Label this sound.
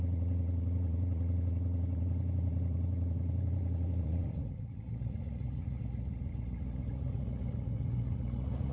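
truck engine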